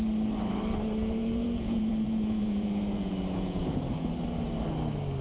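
Sport motorcycle engine running at speed on the road, with wind rushing over the microphone. Its note holds steady for the first couple of seconds, then falls gradually in pitch as the bike slows.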